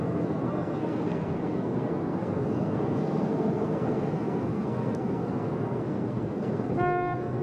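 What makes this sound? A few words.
ferry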